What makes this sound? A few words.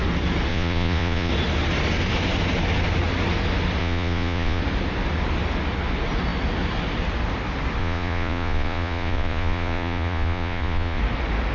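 road traffic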